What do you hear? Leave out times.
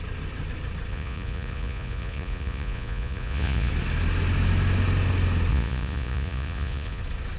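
1961 Piper Colt's Lycoming O-235 four-cylinder engine running at taxi power, heard from inside the cockpit.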